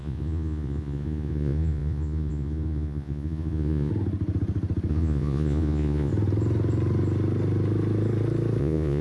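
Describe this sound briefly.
Bajaj Pulsar NS160's single-cylinder engine running through an aftermarket Akrapovic GP full-system exhaust, ridden at low speed: a loud, steady exhaust note.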